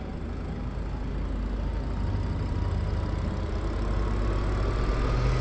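Lyric Graffiti e-bike on the move: a steady low rumble of wind and road noise with a thin electric-motor whine that rises slowly in pitch as the bike picks up speed, all growing gradually louder.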